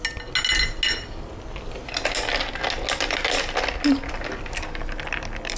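Metal cutlery clinking against a dish, with a short ringing clink about a second in, then a quick run of small clicks and scrapes.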